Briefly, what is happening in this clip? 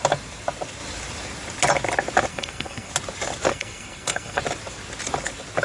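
Irregular small clicks, taps and scrapes of a screwdriver and hands working on the plastic steering-column covers.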